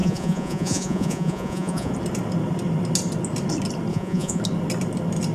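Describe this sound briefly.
Gravy made from Bisto powder heating in a saucepan while it is stirred continually with a spoon, to thicken it: a steady liquid bubbling and sloshing, with scattered light clicks of the spoon against the pan.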